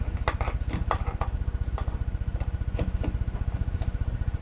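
Light metallic clicks and taps of snap ring pliers working at the rear output shaft snap ring inside a Ford C4 automatic transmission case, clustered in the first second and a half and again around three seconds. A steady low pulsing hum runs underneath throughout.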